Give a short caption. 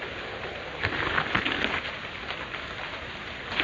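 Handling noise close to the microphone: gloved hands rustling and tapping a cardboard firecracker box. A few scattered clicks.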